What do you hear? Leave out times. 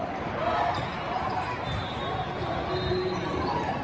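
Volleyballs being hit and bounced, sharp thuds here and there, under steady crowd chatter echoing in a large hall, with short high chirps scattered through.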